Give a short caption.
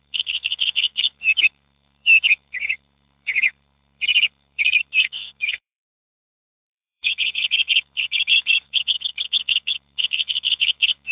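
Looped recording of birdsong laid in as a background track: a run of high chirps and short whistled calls over a faint steady hum.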